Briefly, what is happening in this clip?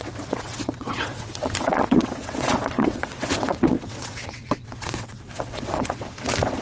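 Freshly dug peanut plants being shaken and handled: leaves and stems rustling, with irregular knocks and taps as soil and pods fall onto plastic mulch and into a plastic basin.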